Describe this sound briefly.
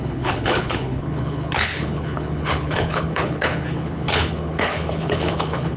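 Food-prep handling sounds: scattered knocks and taps of a fish and a knife on a work table.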